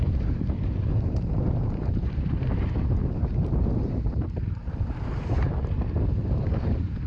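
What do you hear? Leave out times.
Wind buffeting the microphone on a mountain bike riding a dirt trail at speed, over a steady low tyre rumble, with frequent sharp clicks and rattles from the bike.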